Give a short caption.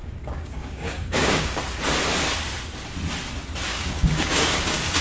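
A knife slitting packing tape and the cardboard flaps of a shipping box being pulled open.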